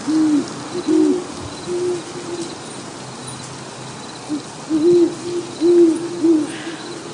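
Owl hooting: two runs of low hoots, the second beginning about halfway through, over faint ambient background.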